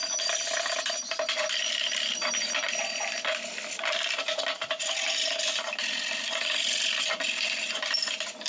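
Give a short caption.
Wooden box being handled: a thin wooden strip and pine panels rubbing, sliding and knocking together in many small clicks and scrapes, over a steady faint hum.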